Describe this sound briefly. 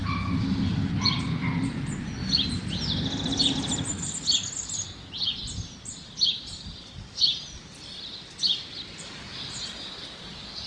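Small birds chirping repeatedly in short calls, with an outdoor background hum.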